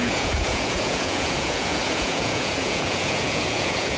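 Steady, even background noise of the outdoors at night, with no distinct events; a man's voice trails off at the very start.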